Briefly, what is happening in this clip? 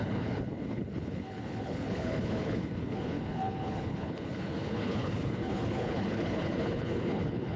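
285 series Sunrise Seto/Izumo sleeper electric train running through the station without stopping: a steady rumble and rattle of wheels on rail.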